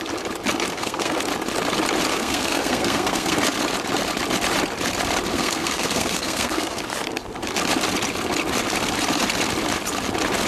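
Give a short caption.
Downhill mountain bike running fast over a rough dirt and rock trail: continuous rattling and clatter of the bike with tyre noise and many small knocks, picked up close by a camera mounted on the bike.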